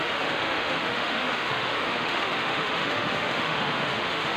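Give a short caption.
Heavy rain falling steadily on a wet paved road and leafy plants, a dense, even hiss that holds the same level throughout.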